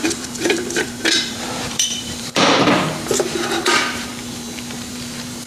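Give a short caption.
Sharp metallic clanks and knocks of tools and parts being handled while the valve cover is worked off the top of a Willys 134 ci F-head engine.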